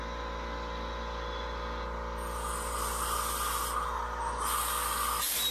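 Compressed air hissing as it leaks out of a small-block Chevy 350 cylinder, pressurised through a spark-plug air fitting, past a valve that is not fully closed. The hiss starts about two and a half seconds in and is loudest just before it stops near the end, over a steady low hum.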